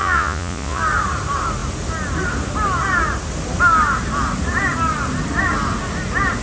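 Crows cawing over and over, several calls overlapping, over a low steady background rumble.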